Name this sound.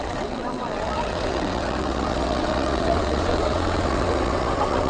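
truck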